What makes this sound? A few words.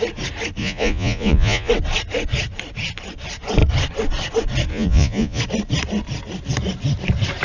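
hand saw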